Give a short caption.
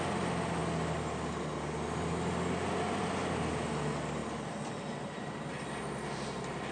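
A 2002 Blue Bird CS transit bus's Cummins ISC diesel and Allison automatic transmission under way, the engine note swelling and easing off several times.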